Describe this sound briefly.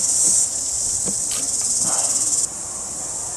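A steady, high-pitched insect chorus of cicadas or crickets fills the background.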